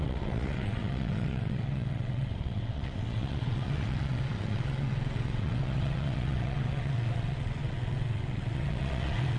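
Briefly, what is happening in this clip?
Motorcycle engine running at riding speed through traffic, its note rising and falling with the throttle.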